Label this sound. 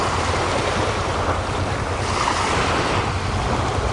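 sea waves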